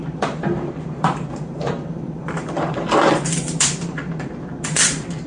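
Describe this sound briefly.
Crab-leg shells being cracked and snapped apart by hand: a handful of sharp, separate cracks.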